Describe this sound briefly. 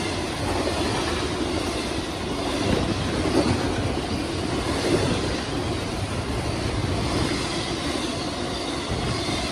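Cars of an intermodal freight train rolling past, the steel wheels clacking over the rail joints in a steady rumble.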